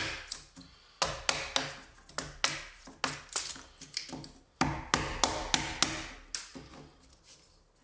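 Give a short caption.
Hand tools notching a round log: many sharp taps and chops of steel biting into the wood, broken by a few longer scraping stretches as the chips are pared out.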